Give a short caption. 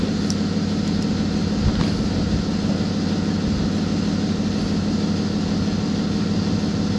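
Steady low electric-motor hum of shop machinery. A few faint, light metal clicks come from the hex key and cutter being handled as the valve-seat cutter is set.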